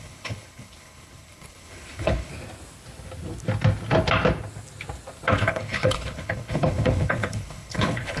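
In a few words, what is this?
dishwasher parts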